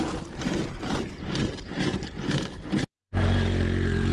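Motorcycle engine running steadily, starting abruptly about three seconds in after a brief silent gap. Before the gap there are uneven short knocking sounds.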